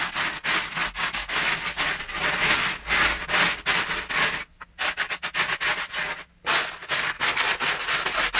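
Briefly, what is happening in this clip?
Loose LEGO bricks clattering as hands rake and sift through a pile of them in a plastic storage tub: a dense stream of small plastic clicks and rattles, with a few brief pauses.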